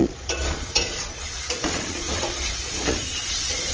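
Onion-tomato masala with freshly added ground spices frying with a faint sizzle in a kadai, with scattered scrapes of a spatula stirring it.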